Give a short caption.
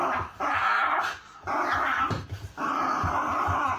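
Small terrier growling loudly over an empty soy sauce bottle it is pawing and mouthing: a worked-up, playful guarding growl.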